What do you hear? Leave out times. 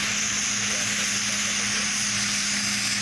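Honeywell TPE331-12 turboprop engine of a converted Antonov An-2 biplane running steadily while the plane taxis. It gives a constant low propeller drone with a high-pitched turbine whine above it.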